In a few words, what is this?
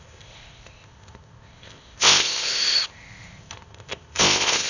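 impact driver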